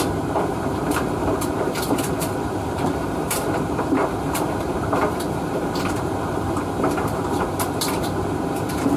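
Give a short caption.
Hoover VTV581NC vented tumble dryer running, its drum tumbling a load of clothes with frequent clicks and knocks of the load against the drum.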